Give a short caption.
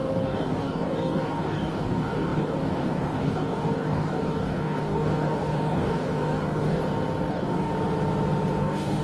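Steady running noise heard from inside a moving vehicle.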